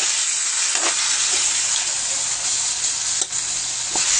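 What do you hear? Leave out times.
Raw chicken pieces sizzling in hot oil in a pan while being stirred with a metal spoon, which scrapes and knocks against the pan at irregular moments over a steady frying hiss.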